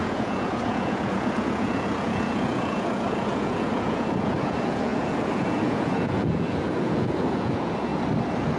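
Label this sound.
level crossing alarm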